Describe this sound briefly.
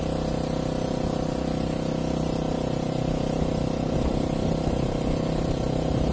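A small engine aboard an outrigger fishing boat, running steadily at a constant speed.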